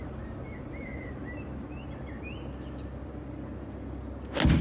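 A golf iron strikes a ball off a practice mat on a full 9-iron swing: one sharp crack about four and a half seconds in. Before it, faint birds chirping.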